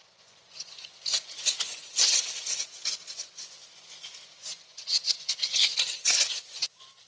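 Rustling and crackling in quick irregular bursts, starting about half a second in and stopping abruptly near the end.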